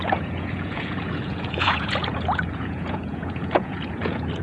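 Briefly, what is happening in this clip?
Water sloshing and splashing as people wade through shallow sea and work a framed hand net through the water, with many short sharp splashes. A steady low hum runs underneath.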